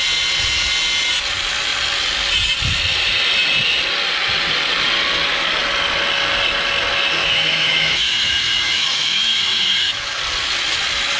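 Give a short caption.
Electric angle grinder running and grinding a steel railroad spike, a loud steady grinding with the motor's steady whine.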